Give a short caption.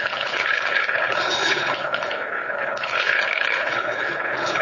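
Painted wooden balls rolling on a wooden marble run, mostly many balls circling together in a wooden bowl funnel: a steady rolling whir and rattle, with clacks here and there as balls knock together and against the wood.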